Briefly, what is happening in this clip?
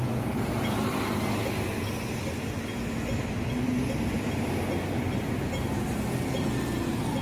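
Busy city road traffic: buses, a taxi and a truck driving past with a steady engine rumble.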